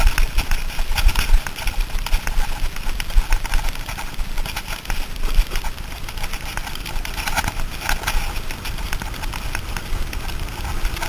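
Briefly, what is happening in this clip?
Mountain bike rattling and clattering over a rough dirt trail, a dense run of irregular knocks from the bike jolting on the bumps.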